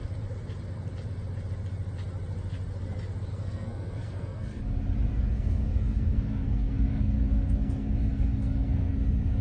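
Steady low rumble of an idling engine, with a few faint clicks at first. About four and a half seconds in it grows louder and a steady droning hum comes in.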